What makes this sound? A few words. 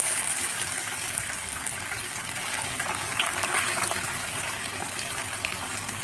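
frying oil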